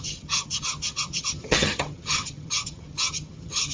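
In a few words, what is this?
marker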